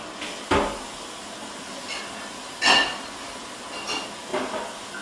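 A few scattered clinks and knocks of kitchenware over a faint steady hiss; the loudest, about three seconds in, rings briefly.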